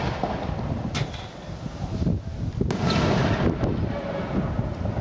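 Fireworks going off: four sharp bangs, the loudest about three seconds in, each followed by a rolling echo, over a steady low rumble.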